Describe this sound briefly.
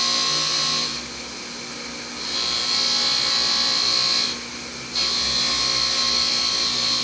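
Bench grinder running with a steady motor hum, while small brass carburettor parts (the main jet and the emulsion tube) are pressed against the spinning wheel again and again to clean them.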